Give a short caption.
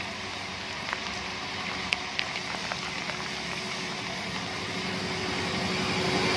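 Steady rain.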